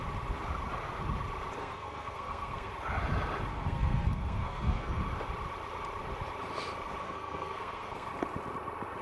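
Triumph Explorer XCa's 1215cc three-cylinder engine running at low speed as the motorcycle moves along, with low rumbling that swells for a couple of seconds about three seconds in.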